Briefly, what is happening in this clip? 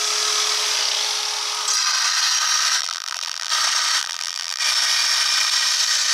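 Large angle grinder cutting stone.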